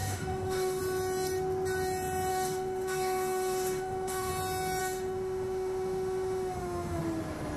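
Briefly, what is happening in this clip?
CNC router spindle whining at a steady high pitch while it machines tenons on wooden window rails.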